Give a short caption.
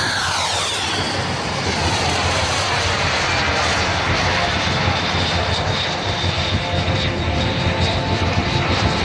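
Radio-controlled turbine jets flying passes overhead: a continuous jet whine with a rush of air.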